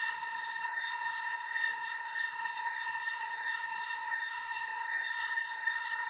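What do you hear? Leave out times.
Festool ETS EC 150 brushless random orbital sander running on a wooden board under a soft white pad.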